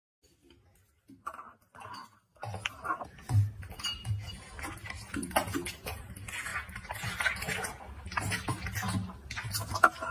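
A bully-breed dog licking and eating food off a ceramic plate, the plate clinking and scraping against the tabletop in a dense run of small clicks and rubs. It starts with a few scattered clicks after a second or so of near silence and becomes continuous a little later.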